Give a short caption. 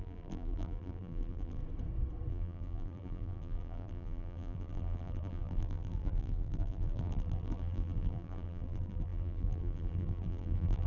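Steady low rumble of wind on the microphone and movement along a brick-paved street, with many small rattles and clicks over it.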